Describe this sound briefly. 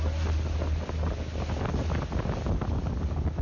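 Heavy wind buffeting the microphone aboard a small open motorboat running at speed, with water splashing and hissing along the hull.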